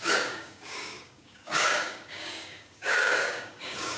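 A woman's heavy breathing from exertion during a kettlebell hang clean: about five sharp, forceful breaths in and out in quick succession.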